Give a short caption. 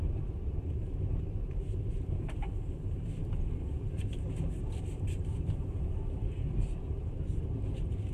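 Steady low rumble of a moving passenger train, heard from inside the carriage.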